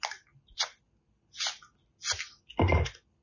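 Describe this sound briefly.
Hands working slime: irregular wet crackling, popping and squishing at close range.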